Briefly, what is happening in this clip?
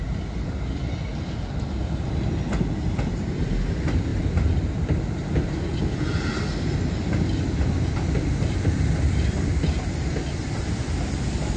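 Polish Ol49-class 2-6-2 steam locomotive hauling a passenger train, its rumble growing steadily louder as it draws near, with scattered sharp clicks from the wheels on the track.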